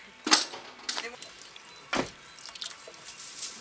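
Two sharp knocks about a second and a half apart, the second one deeper, with a fainter knock between them.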